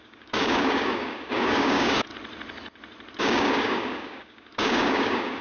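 Large firecrackers exploding: four loud bangs, each followed by about a second of echoing blast noise that fades away.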